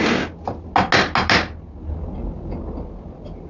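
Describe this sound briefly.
Sharp metal knocks and clinks of a hammer tapping on the hub and shaft of a Multilith 1250 vane compressor as it is assembled. They come in quick groups.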